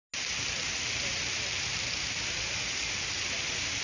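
Heavy rain falling on a swollen river: a steady hiss that starts abruptly a moment in.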